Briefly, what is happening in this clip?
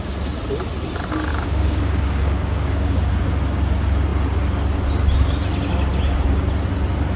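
Outdoor ambience.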